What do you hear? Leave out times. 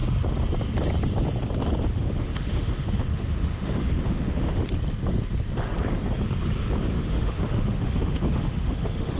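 Wind rushing and buffeting over the microphone of a camera mounted on a moving vehicle: a loud, steady rumble with scattered small knocks.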